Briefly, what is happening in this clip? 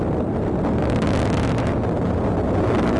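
Atlas V rocket's RD-180 main engine and solid rocket boosters burning during ascent.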